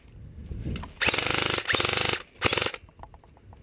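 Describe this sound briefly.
Airsoft electric rifle firing on full auto in bursts, a fast rattle.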